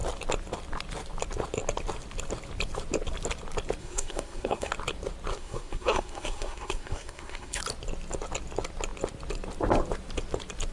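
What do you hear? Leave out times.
Close-miked eating of sliced raw trout tossed with shredded vegetables and sauce: steady chewing with wet, sticky mouth sounds and the crunch of raw vegetables, full of irregular sharp clicks.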